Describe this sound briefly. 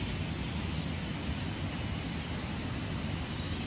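Steady forest ambience: insects trilling continuously over a low, even rush of flowing river water.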